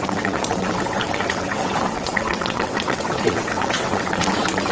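Coconut-milk chicken curry boiling in a wok, a steady run of small bubbling pops and spatters.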